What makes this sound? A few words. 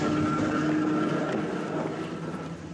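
tram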